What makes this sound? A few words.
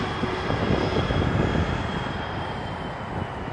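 jet aircraft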